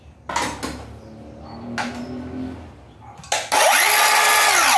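Hitachi 18V brushless cordless metal-cutting saw triggered briefly: after a click, the motor whirs up to speed, runs about a second and winds down, its pitch falling as it stops. A couple of knocks from handling the saw come about half a second in.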